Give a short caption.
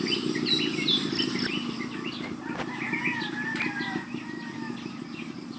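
Morning rural birdsong: small birds chirping on and off.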